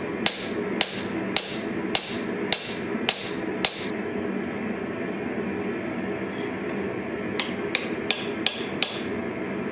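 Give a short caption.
Hand hammer striking red-hot steel on an anvil in quick series of ringing blows, with pauses between series, over a steady machine hum.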